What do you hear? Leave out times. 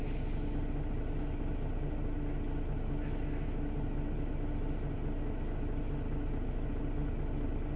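Mercedes-Benz Citaro city bus idling at a stop, heard from behind at its rear-mounted engine: a steady, even engine note with a low rumble that holds unchanged throughout.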